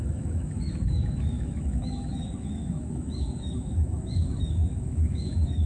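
Outdoor field recording: an irregular low rumble of wind buffeting the microphone, with a small bird chirping short, high, falling notes about once a second.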